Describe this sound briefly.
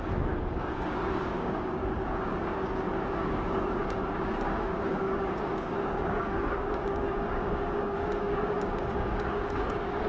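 Fat-tire e-bike underway with wind and road noise and a steady motor whine.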